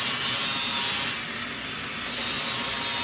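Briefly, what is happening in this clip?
Handheld power tool cutting into a car's steel frame in the rear wheel well, notching the frame.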